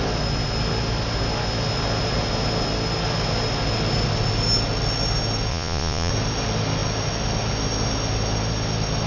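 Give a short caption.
Two Pratt & Whitney PT6A-11 turboprop engines running together, heard from the cockpit: a steady high whine over a low drone.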